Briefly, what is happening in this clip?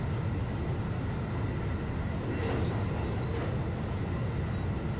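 JR West 223 series electric train running at about 125 km/h, heard inside the driving cab.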